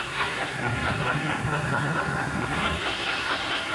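Oil-burning steam locomotive J541 working under steam, its exhaust beating fast and even at about four to five beats a second, faint, with a low rumble swelling in the middle.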